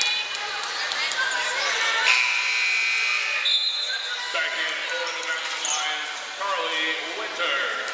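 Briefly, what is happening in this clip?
Basketball game action on a hardwood gym court: the ball being dribbled, with players' voices and brief squeaks in the large hall.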